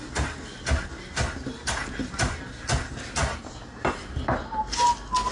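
Light clicks or knocks, evenly spaced about twice a second, with a few brief faint high tones near the end.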